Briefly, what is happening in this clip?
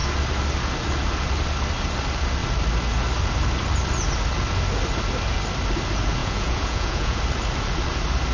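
Steady outdoor background noise: a low, fluctuating rumble of wind on the microphone with a hiss over it, and a couple of faint high chirps.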